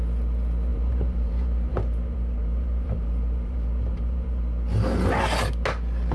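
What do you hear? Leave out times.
Shop-made wooden grooving plane pushed by hand along a board, each stroke a short rasping scrape as a long shaving peels off.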